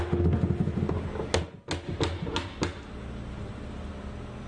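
A hammer striking a hoop driver against the steel hoop of an oak wine barrel, loosening the hoop so the head can come out. The first blow rings briefly with a metallic tone, then about five more sharp blows follow in a quick run of roughly three a second, stopping about three seconds in.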